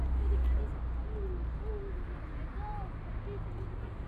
Athen, Victoria - kungfu kids fighting, square ambience
evening at Victoria square, four kids playing martial arts fights and beat each other quite hard. waves of traffic, a tiny cyclist demonstration passing by.
(Sony PCM D50, OKM2)